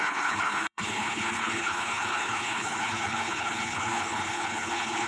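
Electric mixer grinder running at speed, its steel jar grinding tomato, green chilli, coriander and salt into chutney. It is a loud, steady whirring that cuts out for an instant about a second in.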